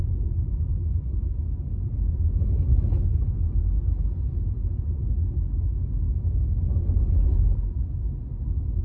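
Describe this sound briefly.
Road and engine rumble of a moving car, heard from inside the cabin: a steady low drone of tyres and engine.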